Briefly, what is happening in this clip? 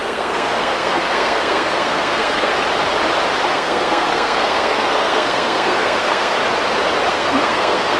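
River water rushing and tumbling over rocks in fast white water, a steady rush.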